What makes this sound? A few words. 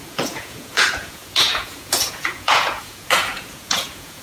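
footsteps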